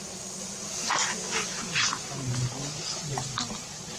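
Baby macaque giving several short, high squeaks about a second apart.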